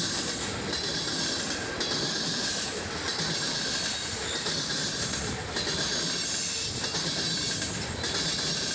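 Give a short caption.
Freight train of tank cars rolling past close by.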